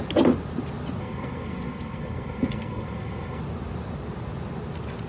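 Hand tools and battery-terminal hardware being handled: one short knock about half a second in, then a few faint clicks.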